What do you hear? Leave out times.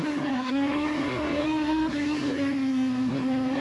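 Motorcycle engine of a lightweight Legend race car, heard from inside its cockpit, revving up and falling back again and again as it is driven hard around a tight course. It is not running right on this lap: the driver suspects it is running rich or lean, which he puts down to carburettor jets clogged by ethanol-fouled fuel.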